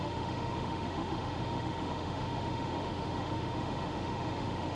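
2000 Freightliner FLD 112 semi's diesel engine idling steadily, heard from inside the cab, with a constant even hum over the low rumble.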